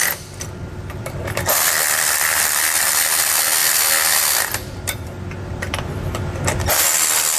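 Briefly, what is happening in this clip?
Milwaukee cordless ratchet running a 9/16 socket to snug nuts down on U-bolts. It starts with a string of short runs, pauses.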